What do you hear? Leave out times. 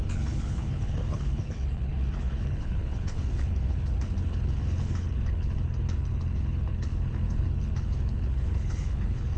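A 4x4's engine and tyres rumbling steadily, heard from inside the cab as it drives through snow.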